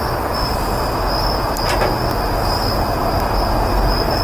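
Crickets chirping in a steady high trill, with a faint click about two seconds in.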